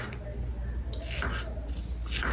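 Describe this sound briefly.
Kitchen knife slicing fruit, strawberries among it, on a wooden cutting board: about five sharp knocks of the blade on the board.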